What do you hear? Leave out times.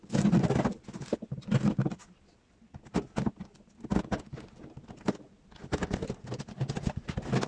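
Packing tape and a cardboard box being torn open by hand: a string of short rips, crackles and rustles.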